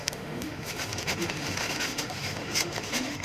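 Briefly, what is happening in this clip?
Pug puppies lapping and licking mixed Cerelac from shallow foil bowls: a steady run of irregular wet clicks and smacks.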